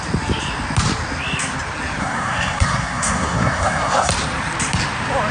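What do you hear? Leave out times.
Volleyball being struck in a rally: sharp slaps of hands and forearms on the ball, six in all, irregularly spaced.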